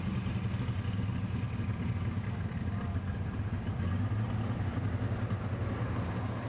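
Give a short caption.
John Deere light super stock pulling tractor's engine running flat out under load, with a high whistle that climbs slowly in pitch.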